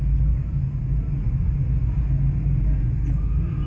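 A steady low hum and rumble with no speech.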